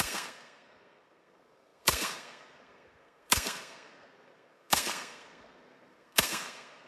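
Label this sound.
revolver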